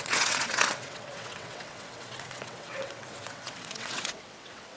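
Plastic crinkling and rustling as a kitten paws and shifts about on it. It is loudest in the first second, crackles on and off after that, and stops about four seconds in.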